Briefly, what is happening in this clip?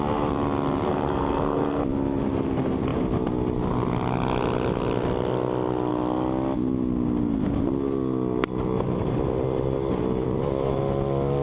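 Onboard sound of a Stomp 140 pit bike's single-cylinder four-stroke engine at racing pace, rising in pitch through the gears and dropping back again for corners over and over.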